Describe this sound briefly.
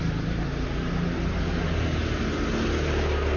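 Motor vehicles passing on a wet street: engine rumble builds and tyres hiss on the wet road surface.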